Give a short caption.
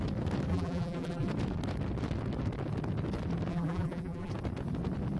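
Jet boat running at speed: a steady low engine hum under heavy wind buffeting the microphone.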